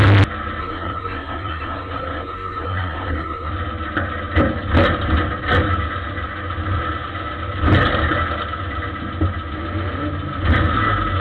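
Ministock race car's engine heard from inside the car, loud and distorted, then dropping sharply under half a second in to a lower, steadier running note. Several sharp knocks and rattles come through the body shell.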